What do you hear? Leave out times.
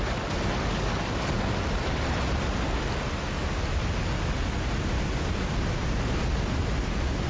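Loud, steady rushing of a large waterfall, heavy water pouring and crashing into spray.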